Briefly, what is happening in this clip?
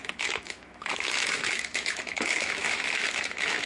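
Clear plastic bags holding plastic model-kit runners crinkling as they are handled and moved.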